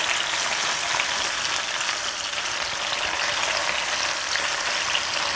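Marinated tilapia fillets frying in a pan of oil: a steady sizzle with fine crackling throughout.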